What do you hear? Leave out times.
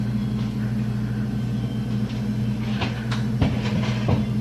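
Steady low electrical hum from laptop speakers being plugged in and set up, with small clicks and knocks from handling them.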